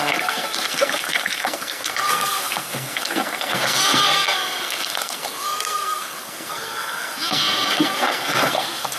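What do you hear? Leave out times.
A flock of sheep bleating, many overlapping calls one after another, with scattered sharp clicks.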